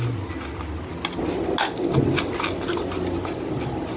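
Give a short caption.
Metal spoon clicking against a plastic bowl as it presses and scrapes a lump of acetone-softened styrofoam.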